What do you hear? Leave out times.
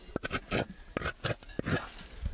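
A spoon scraping fried soya chunks out of a metal frying pan into a pot of rice: a quick, irregular run of scrapes and knocks against the pan.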